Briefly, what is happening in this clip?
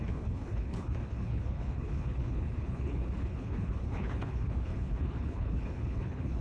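Inside a moving car on a wet road: a steady low rumble of engine and tyres.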